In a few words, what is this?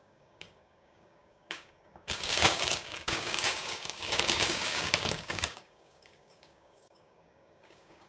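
cookware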